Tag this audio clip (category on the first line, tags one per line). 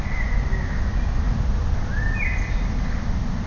Soundscapes > Nature
phenological-recording
raspberry-pi
alice-holt-forest
nature
meadow
soundscape
field-recording
natural-soundscape